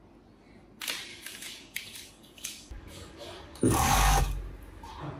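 Cloth rustling as fabric is handled, then an overlock sewing machine running in a short, loud burst about four seconds in.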